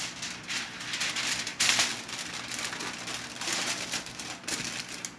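Aluminium foil crinkling and rustling as it is folded and pressed tightly around a food parcel, in irregular crackles, loudest about one and a half seconds in.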